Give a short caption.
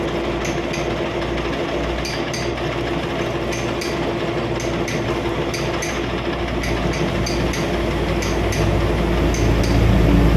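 Metal lathe running steadily, its chuck spinning a large cylindrical metal workpiece while the tool cuts it, with a constant hum and scattered light ticks.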